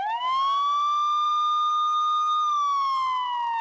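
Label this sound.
siren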